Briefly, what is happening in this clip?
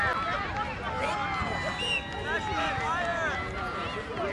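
Many overlapping voices of young players and sideline spectators shouting and calling out across an open soccer field, with high-pitched rising and falling calls and no clear words.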